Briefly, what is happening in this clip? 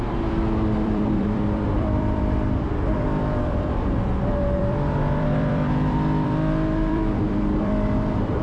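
Racing Nissan Fairlady Z (S30) with a 3.1 L L28 straight-six on Solex carburettors and an 80 mm exhaust, heard from inside the cabin at race pace. The engine's pitch climbs and drops several times as it accelerates, shifts gears and lifts for corners.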